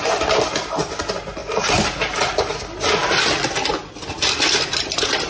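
Handling noises at a kitchen sink: scattered clicks and taps, with a sharper knock about two seconds in and a brief rustle around three seconds in.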